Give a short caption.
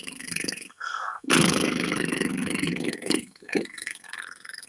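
A man doing a voiced lip trill as a vocal warm-up.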